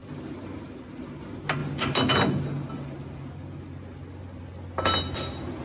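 Differential carrier and ring gear being worked loose in a Ford Super Duty rear axle housing: sharp metallic clinks that ring briefly, three close together about one and a half seconds in and two more about four and a half seconds in.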